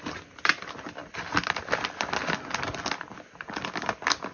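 Plastic bag of soft-plastic fishing baits crinkling and rustling as it is handled and folded closed, with many irregular small crackles.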